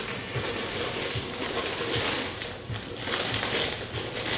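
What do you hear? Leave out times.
Plastic bag of dry cake mix crinkling as it is handled and emptied into a mixing bowl.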